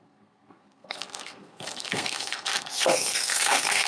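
Clear plastic bags of rubber loom bands crinkling and rustling as they are handled. The sound starts about a second in and grows louder in the second half.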